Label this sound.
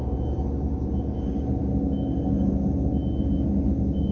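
back-up alarm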